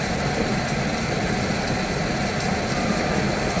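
Steady, even background noise with no distinct events: a low rumble and hiss holding at one level.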